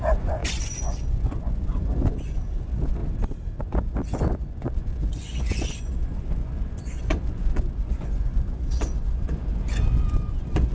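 EMD GP9 diesel locomotive under way, heard from on board: a steady low rumble with wind on the microphone, and irregular knocks and clanks from the running gear and track.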